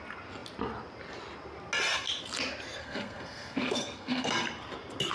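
Metal forks clinking and scraping on ceramic plates while ramen noodles are gathered up: a scattering of short, separate clicks and scrapes.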